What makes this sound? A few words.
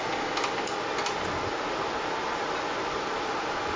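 drum brake adjuster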